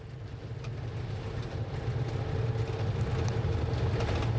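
Minibus engine and road rumble heard from inside the cabin while driving, growing louder over the first couple of seconds, then steady.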